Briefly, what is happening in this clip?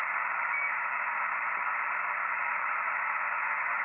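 Steady receiver static (open band noise, no station coming through) from an HF/CB radio on the 11-metre band, played loud through a small guitar amplifier used as an external speaker, with a faint steady hum underneath. It is the sound of listening for a reply after a CQ call with nobody answering.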